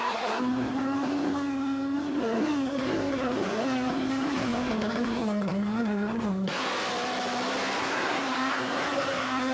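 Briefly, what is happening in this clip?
Rally car engines run at high revs on a gravel stage as several cars pass one after another. The pitch rises and falls sharply through throttle lifts and gear changes over a hiss of tyres and gravel. The sound changes abruptly a few times, where one pass is cut to the next.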